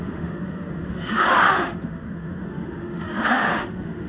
Sound effects > Vehicles
final bus 28
bus, finland, hervanta